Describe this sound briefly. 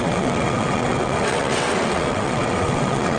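Steady sizzle and burner roar of chicken pieces deep-frying in a large kadai of oil over a gas flame, unchanging throughout.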